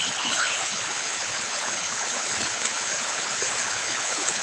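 Steady, even forest ambience hiss, with a faint steady high drone and a few faint ticks and crackles, as of footsteps on leaf litter while walking.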